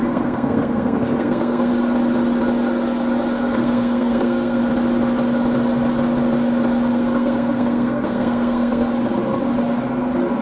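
A gravity-feed paint spray gun hissing as it sprays paint onto a car bumper, over the steady hum of an air compressor. The hiss drops away about half a second in and again near the end, as the trigger is let off.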